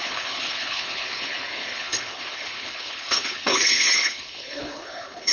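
Puri deep-frying in hot oil in a steel kadai, a steady sizzle. A steel ladle clinks and scrapes against the pan, once early on and in a loud cluster from about the middle, with one more clink near the end; the sizzle is quieter after the cluster.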